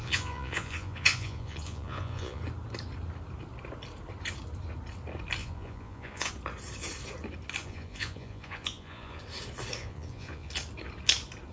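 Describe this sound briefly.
Close-miked eating sounds: a person chewing and biting through rice, pork curry and mustard greens eaten by hand, with frequent short sharp clicks and smacks over a steady low hum.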